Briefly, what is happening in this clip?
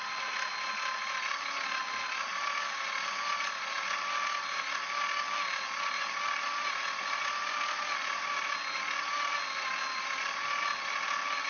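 Handheld power drill running slowly and steadily, its 3.2 mm cobalt bit cutting into a snapped head bolt in an engine block without cutting fluid. The motor's whine holds one steady pitch that wavers only slightly.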